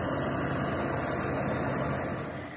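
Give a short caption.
Combine harvester running.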